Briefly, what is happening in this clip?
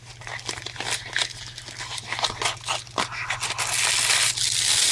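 Paperboard packaging being opened by hand, with scattered clicks, scrapes and one sharper snap.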